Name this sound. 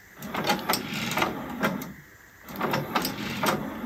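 CD changer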